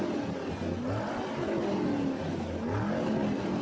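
Car engine revving in repeated blips, its pitch rising and falling about three times.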